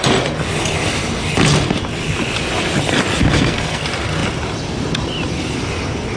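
BMX bike on asphalt, with tyre and rolling noise and two sharp thuds, about one and a half seconds in and about three and a half seconds in, as the bike comes down on the road.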